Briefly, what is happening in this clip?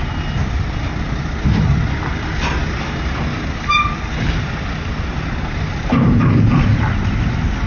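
Heavy truck's diesel engine running as the long low-loader trailer moves, with a few clunks and rattles from the rig.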